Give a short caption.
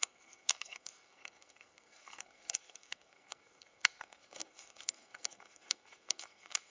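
Small plastic LEGO pieces clicking and tapping as they are handled and pressed together: a string of irregular sharp clicks.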